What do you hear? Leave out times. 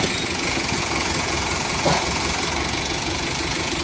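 Sonalika tractor's diesel engine idling with a few short, sharp knocks.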